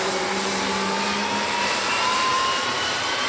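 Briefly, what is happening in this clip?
MiG-23's turbojet engine spooling up on start.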